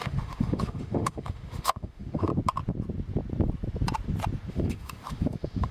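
Plastic travel paint palette case being handled and pulled open: a quick, irregular run of knocks, clicks and rattles.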